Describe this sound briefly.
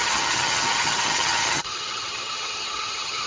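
Steady whir and hiss of an Ender 3 Pro 3D printer's cooling fans.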